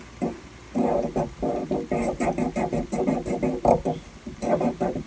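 Felt-tip marker scribbling on sketchbook paper, rapid back-and-forth colouring strokes at about four a second, with two short pauses.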